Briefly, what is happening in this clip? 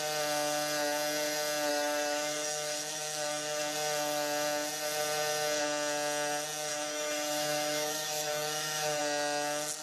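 Pulsed MIG welding arc on aluminum, a steady pitched buzz with a hiss over it, from a synergic pulse MIG welder.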